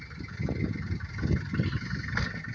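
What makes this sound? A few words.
pickup engine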